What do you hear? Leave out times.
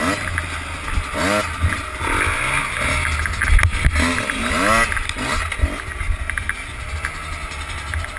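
Enduro dirt bike's engine revving up and down over rough ground, recorded from the rider's helmet. Knocks and clatter come from the bike jolting over bumps and stones, with a few sharper thumps among them.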